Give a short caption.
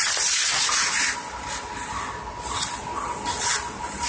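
Sheets of paper rustling and being shifted by hand.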